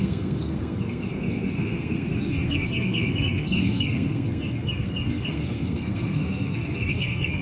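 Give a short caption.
Songbirds singing.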